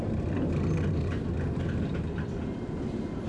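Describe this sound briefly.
Tosaden streetcar running, heard from inside the car: a steady low rumble of wheels and traction motors with scattered small rattles and clicks.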